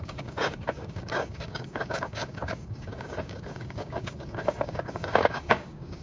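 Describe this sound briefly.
Rubber inner tube and tyre being pushed and worked into an electric scooter's wheel rim by hand: irregular rubbing, scraping and light knocks of rubber against the metal rim.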